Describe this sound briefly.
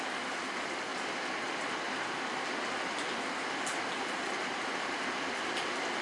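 Steady rain falling: a dense, even hiss of drops with a few faint ticks of single drops here and there.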